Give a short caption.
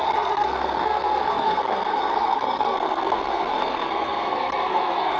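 Land Rover Defender 90 TD5's five-cylinder turbodiesel and road noise heard inside the cab while driving at a steady pace.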